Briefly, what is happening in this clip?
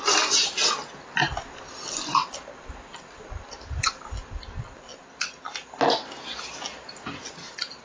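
Eating at a table: chewing and sipping from a soup bowl, with small clicks of chopsticks against ceramic bowls.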